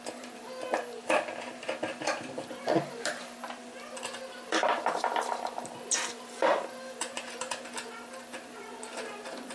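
Small metal clicks and taps as parts of a cast-iron Stanley No. 3 bench plane are handled and fitted, with a short spray-can hiss a little after six seconds in and a sharp knock just after it.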